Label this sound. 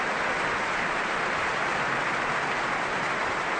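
audience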